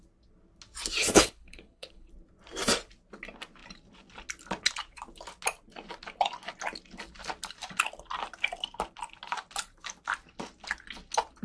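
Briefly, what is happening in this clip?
Wet chewing of chopped raw live octopus (sannakji), a dense run of small sticky clicks and squelches.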